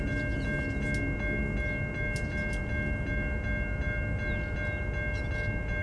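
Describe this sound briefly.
Pacific National NR and AN class diesel-electric locomotives working a train: a steady low rumble with a constant high whine, slowly easing in level.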